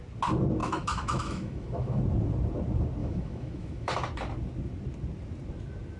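Thunder: a series of sharp cracks about half a second in, then a low rumble, and a second short burst of cracks about four seconds in.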